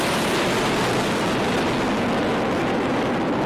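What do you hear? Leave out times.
Loud, steady jet roar from a diamond formation of four Blue Angels F/A-18 Hornet fighter jets passing overhead.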